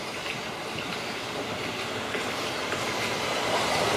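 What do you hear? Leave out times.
London Underground S Stock electric train arriving and braking to a stop, its motor whine falling in pitch over the rumble of the wheels.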